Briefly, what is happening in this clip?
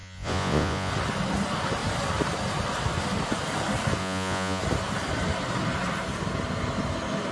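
Diesel tractor engines running hard under load as tractors pull against each other.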